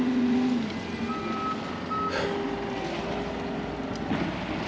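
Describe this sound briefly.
Diesel engine of construction equipment running with its revs rising and falling.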